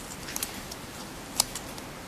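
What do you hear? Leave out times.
Origami paper being folded and its flaps tucked into the corners by hand: scattered soft crinkling and rustling, with short crisp paper crackles here and there.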